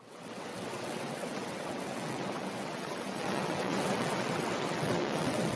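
Ocean surf: waves breaking in a steady rushing wash that fades in at the start and swells a little louder about halfway through.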